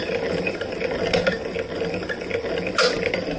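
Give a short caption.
Vintage Jones Model D-68 hand-crank sewing machine running through leather, a steady light metallic clatter with sharper clicks now and then.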